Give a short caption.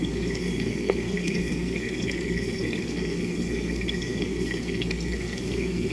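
Steady water noise picked up by a submerged camera, with scattered faint ticks.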